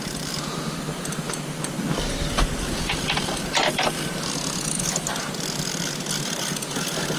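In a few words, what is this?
fishing reel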